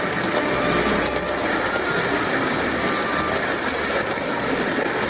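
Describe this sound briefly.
Gauge 1 model train running on garden track, heard from a camera riding on the train: a steady rolling noise of the wheels on the rails.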